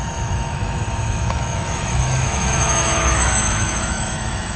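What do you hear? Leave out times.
Electric RC park-flyer plane, a Suppo 2204 brushless motor turning a 7-inch propeller, whining in flight.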